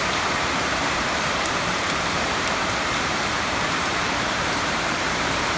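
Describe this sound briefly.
Steady rain falling on a leafy garden: an even hiss that holds level throughout, with a few faint drop ticks.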